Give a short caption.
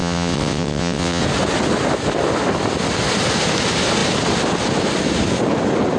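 Rough storm surf breaking and washing up a sandy beach in a steady, continuous rush, with wind buffeting the microphone.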